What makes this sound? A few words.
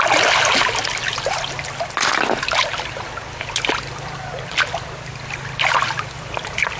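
water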